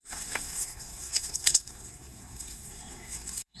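Oil heating in an iron kadhai over a wood-fired clay stove: a steady low hiss with a few sharp crackles. It starts abruptly a moment in and cuts off just before the end.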